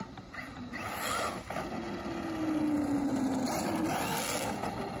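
Traxxas Maxx RC monster truck with brushless power on 4S LiPo driving fast past at close range on wet asphalt. Its motor whine falls slowly in pitch, and bursts of tyre noise from the wet road come twice. The sound is loudest as it goes by about four seconds in.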